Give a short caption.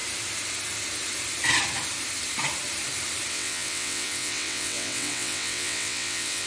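Chopped onion, tomato, red pepper and garlic sizzling steadily in hot oil in a metal pan.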